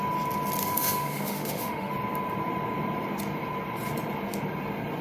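Cosori air fryer oven running steadily, a continuous hum with a thin high tone, with a few faint crackles of a paper cake case being peeled.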